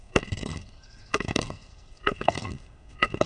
A piece of wood is rubbed and then banged on another piece of wood